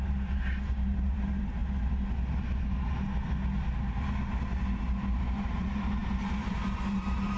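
Norfolk Southern diesel freight locomotives passing close by under power, a steady low engine rumble and hum.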